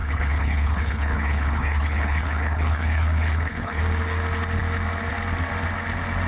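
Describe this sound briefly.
Classic racing sidecar outfit's engine running hard on a track lap, heard from the machine itself, under a heavy low rumble of wind on the microphone.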